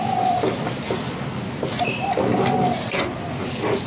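A dove cooing in short held notes, twice, with light scattered clicks from a small screwdriver working on a plastic toy part.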